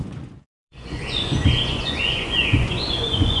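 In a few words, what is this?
songbirds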